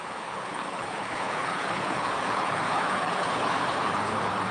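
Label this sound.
fire engine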